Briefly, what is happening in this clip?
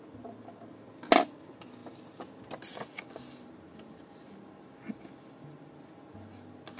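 Electric sewing machine stitching through layered paper in runs.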